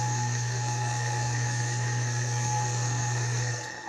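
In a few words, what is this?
water pump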